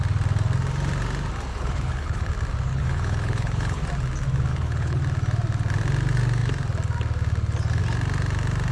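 Yamaha motor scooter's small single-cylinder engine running at low speed: a steady low putter that rises and falls slightly with the throttle.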